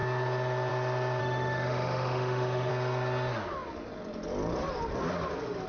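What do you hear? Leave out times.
Engine of a Hustler Trimstar 52-inch walk-behind mower running at a steady speed.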